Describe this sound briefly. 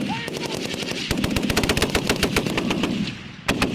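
M2 .50-calibre heavy machine guns firing long automatic bursts, the shots coming in rapid succession.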